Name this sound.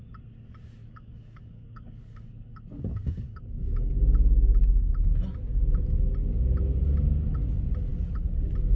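car indicator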